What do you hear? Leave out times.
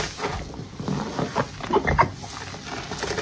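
Soapy body sponges squeezed and kneaded by hand in a basin of sudsy water: wet squelching and crackling foam, swelling in three long squeezes, with smaller wet crackles between.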